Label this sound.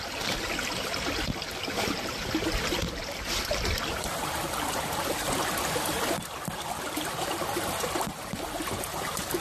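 stream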